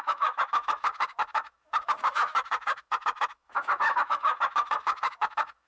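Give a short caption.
Domestic chickens clucking in rapid runs of short calls.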